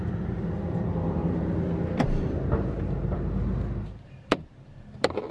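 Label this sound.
plastic cover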